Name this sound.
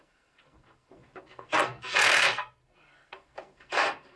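impact wrench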